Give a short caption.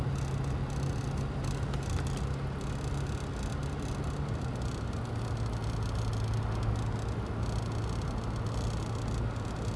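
Car driving along a road: steady engine hum and road noise.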